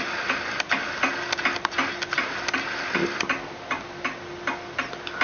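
A late-1920s Sessions Berkeley tambour mantel clock ticking steadily, its movement giving a regular run of sharp, even ticks.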